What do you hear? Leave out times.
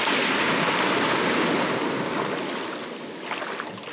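Shallow seawater sloshing and splashing as a person wades through it toward a boat's stern.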